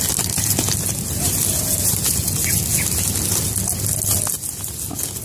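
Clear plastic bag crinkling and rustling in the hands as it is fitted over a dry-grass bird nest, in light, scattered crackles.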